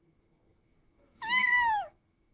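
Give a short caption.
Domestic cat meowing repeatedly.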